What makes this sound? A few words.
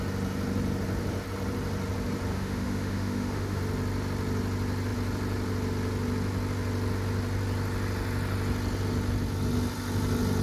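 aircraft engine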